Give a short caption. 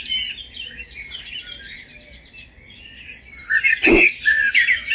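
Small wild songbirds chirping and trilling throughout.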